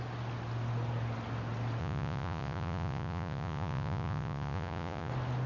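Steady low rumble of traffic on the road bridge overhead, over the rush of flowing creek water; the rumble grows a little louder near the end.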